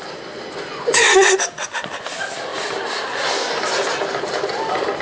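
A woman laughing, with one short, loud burst of laughter about one and a half seconds in, followed by steady background noise.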